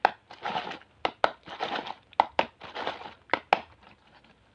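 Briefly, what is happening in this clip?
A cardboard candy box being handled and opened.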